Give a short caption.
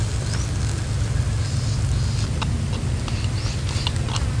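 Pork ribs roasting on stick skewers over hot embers: scattered sharp crackles and pops from fat sizzling and the coals, over a steady low rumble. A few short high rising chirps come through now and then.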